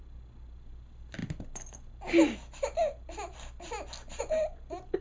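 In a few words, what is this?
baby laughter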